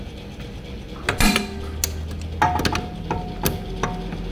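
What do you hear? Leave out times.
Socket wrench with a 12 mm socket clinking against the exhaust bolt and surrounding metal as it is worked onto the bolt.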